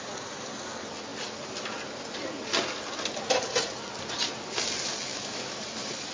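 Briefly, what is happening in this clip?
Pork slices sizzling and crackling over a charcoal fire as fat drips onto the coals and flares, with scattered sharp clicks and a few louder crackles.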